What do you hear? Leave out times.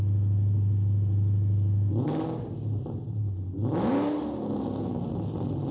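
Ford Coyote 5.0 V8 with long-tube headers, X-pipe and a race catback exhaust, idling steadily while warming up after a cold start.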